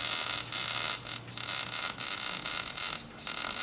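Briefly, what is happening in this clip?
Wire-feed welder arc, laying a weld on a patch repair.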